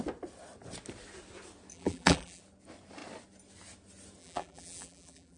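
A cookbook being handled: scattered light knocks and rustles, with one sharper knock about two seconds in.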